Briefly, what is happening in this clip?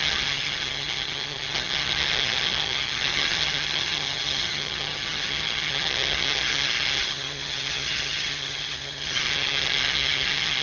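Sport motorcycle engine running at a steady cruise under a heavy rush of wind on the microphone.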